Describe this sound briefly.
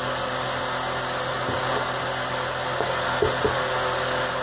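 A hand tapping and handling a cardboard 12-pack beer carton: a few short, sharp taps.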